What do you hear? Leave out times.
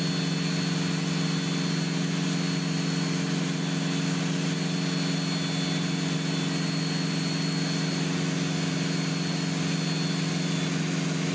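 Piper Seneca piston engine noise heard from inside the cabin in flight: a steady, even drone with a constant low hum and a faint high whine, holding the same power throughout.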